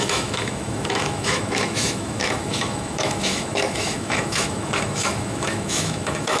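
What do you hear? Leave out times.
Scissors snipping through a thin white plastic tray, with the stiff plastic clicking and crackling as it is cut and handled.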